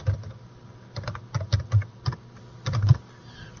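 Computer keyboard being typed on: about a dozen separate keystrokes at an uneven pace, in short runs with brief pauses between them.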